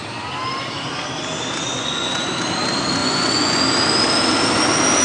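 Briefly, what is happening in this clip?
Eurocopter H135's turboshaft engine spooling up on start: a whine that rises steadily in pitch and grows louder.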